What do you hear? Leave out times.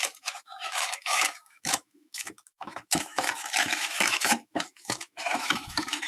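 A trading-card hobby box and its packaging being torn open by hand, with foil card packs crinkling as they are handled. It comes in irregular bursts of tearing and rustling.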